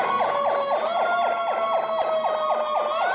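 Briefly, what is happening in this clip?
Fire truck responding under siren: a siren winds down in one long, slowly falling wail while a horn blasts several times early on, with the truck's engine rumbling underneath.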